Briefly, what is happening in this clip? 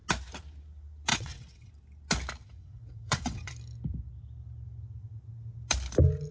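Broken plastic casing and parts of a smashed CD player radio handled and set down on concrete: irregularly spaced sharp clacks and knocks with short pauses between them.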